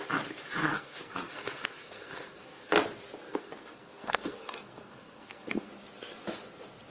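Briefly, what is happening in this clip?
Scattered soft clicks, rustles and small mouth sounds from a baby kicking on a padded changing mat.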